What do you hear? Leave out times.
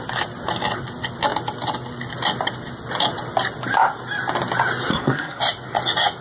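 A hand tool scraping and brushing old gasket residue off the metal flange of a tractor's thermostat housing, in quick scratchy strokes.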